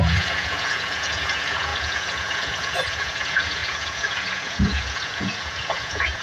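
Raw beef pieces frying in hot oil in an aluminium pot: a steady sizzle. A wooden spatula knocks against the pot twice at the start and twice more about four and a half seconds in.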